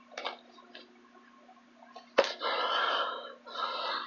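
A person's breathy exhalations and mouth noises, with a sharp click about two seconds in, over a faint steady hum.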